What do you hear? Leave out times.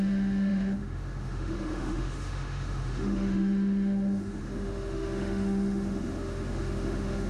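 Massey Ferguson MF50E backhoe's diesel engine running under working load, the revs rising and falling as the hydraulics work the boom and bucket.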